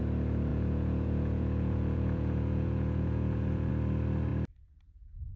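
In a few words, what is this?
boat motor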